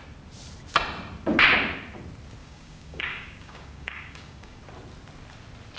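Snooker balls clacking: a sharp click of cue on cue ball, then a louder clatter about a second in as the cue ball hits the pack of reds, followed by a few fainter single clicks as scattered balls knock together and off the cushions.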